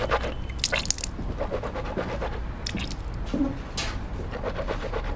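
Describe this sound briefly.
Teeth being brushed at a bathroom sink: irregular runs of short scrubbing scrapes.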